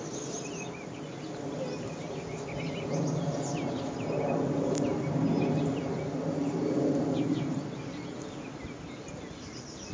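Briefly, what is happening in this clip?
Outdoor background noise, a low rising-and-falling rumble, with faint bird chirps.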